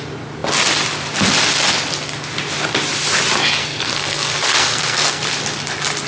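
Clear plastic poly bag and packaging rustling and crinkling as it is handled and pulled open, in irregular crackles starting about half a second in.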